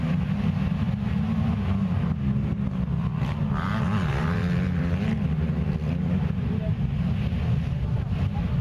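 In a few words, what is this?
motorcycle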